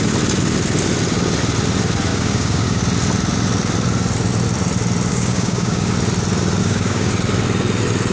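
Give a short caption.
Petrol lawn mower engine running steadily, a low even drone.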